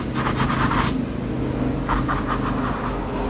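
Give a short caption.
A stiff bristle flat brush scrubbing and dabbing acrylic paint onto canvas in quick runs of short strokes, blending soft clouds into the sky.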